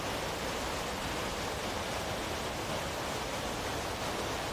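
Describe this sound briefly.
Large waterfall in heavy flow heard close up: a very loud, steady rush of falling water that does not let up.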